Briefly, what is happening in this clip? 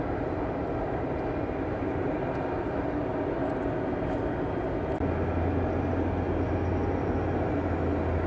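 Steady whine and rumble of a jet airliner on the apron while it is pushed back by a tug, several held tones over a constant hiss.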